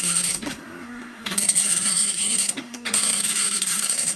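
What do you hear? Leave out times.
Dot matrix printer printing in near letter quality mode.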